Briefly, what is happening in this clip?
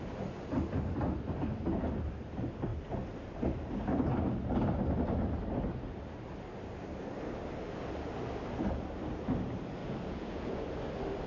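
Log flume boat floating along its water channel after the splashdown: water rushing and splashing around the boat, with a heavy low rumble and many small crackling splashes.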